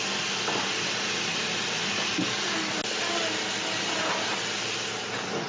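Gravity-feed compressed-air spray gun hissing steadily as it sprays finish, with a brief break right at the start and a short knock near the end.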